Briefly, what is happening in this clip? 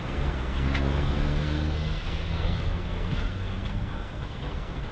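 Container-laden flat wagons of an intermodal freight train rolling past, a continuous rumble of steel wheels on rail with occasional sharp clicks.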